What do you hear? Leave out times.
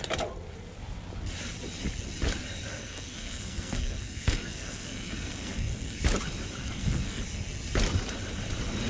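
Trek Remedy full-suspension mountain bike ridden fast down a dirt trail, heard from a helmet chin-mounted camera: constant wind rush and tyre noise, with frequent sharp knocks and rattles from the bike over bumps and roots.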